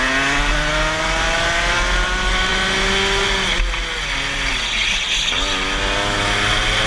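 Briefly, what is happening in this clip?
Rotax two-stroke kart engine at racing speed, its revs climbing steadily under full throttle.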